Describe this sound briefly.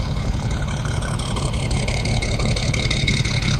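Diesel engine of a yard truck (terminal tractor) running at idle, loud and steady, with a thin high whine held over the rumble.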